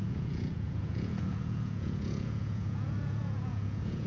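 Several small-displacement motorcycle engines idling together in a steady low drone, with a voice briefly audible about three seconds in.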